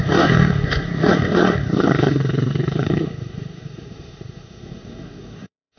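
125 cc dirt bike engine blipped three times, revving up sharply each time. It then runs steadily and fades away about three seconds in as the bike pulls off, leaving near silence.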